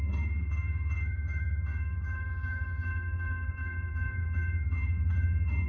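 Grade-crossing warning bell ringing steadily at about two and a half strikes a second, over a deep low rumble from the approaching BNSF rock train that grows louder near the end.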